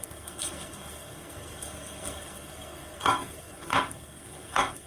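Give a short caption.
Chef's knife slicing brown mushrooms on a plastic cutting board: about ten sharp knocks of the blade on the board, irregularly spaced in short runs with pauses between.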